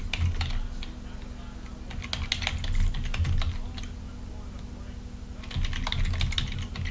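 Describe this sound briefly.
Typing on a computer keyboard.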